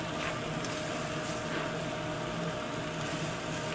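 Steady rumble and hum of a commercial kitchen's lit gas range. A few faint clicks come from metal tongs against an aluminium sauté pan of wilting spinach.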